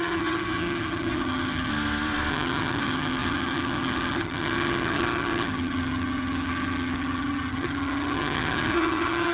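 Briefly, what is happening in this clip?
Yamaha YZF-R6 600cc inline-four race motorcycle heard onboard at high revs, the engine note climbing and dropping again and again as the rider works the throttle and gears through the corners.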